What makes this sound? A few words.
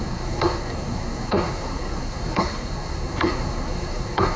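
axe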